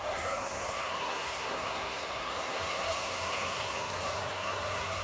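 Handheld hair dryer switched on and running steadily: an even rush of blown air with a steady hum in it. It is warming a motorcycle fuel tank's decal to soften the adhesive before peeling.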